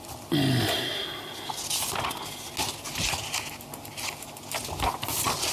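Paper rustling and being handled near a table microphone, with scattered small clicks and one sharper click about two and a half seconds in. A brief murmur comes about half a second in.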